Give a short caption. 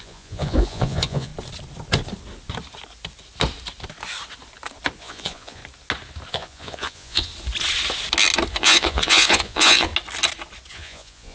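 Hand-tool and hardware noise from fitting a replacement car seatbelt: a ratchet wrench on the belt's anchor bolts, metal clicks and jangling from the belt hardware, and knocks against the plastic interior trim, with a few dull thumps.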